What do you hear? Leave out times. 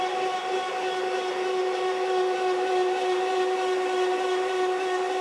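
Sunbeam 1000hp's rebuilt rear V12 aero engine being spun over on its electric starter with the spark plugs out, a steady, even whine that holds its pitch throughout. This is the cranking used to build oil pressure and prime the water pipes before a start is tried.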